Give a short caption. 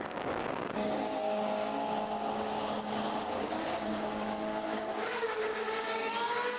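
Motorcycle engine revving hard, its pitch climbing and falling again and again.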